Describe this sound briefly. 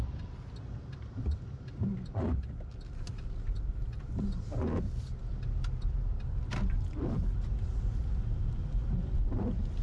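Car driving.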